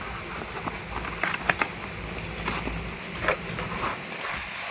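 Cardboard packaging rustling and crackling as a solar panel is slid out of its box, with a few sharp clicks and snaps from the box and the panel's frame, the loudest a little under two seconds in and again about three and a half seconds in.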